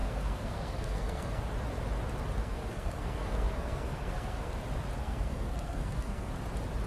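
Blizzard wind blowing steadily: a continuous rushing noise with a heavy low rumble, and faint scattered ticks.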